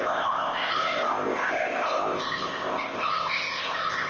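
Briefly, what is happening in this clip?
Children's and spectators' voices calling and shouting over one another in a large sports hall.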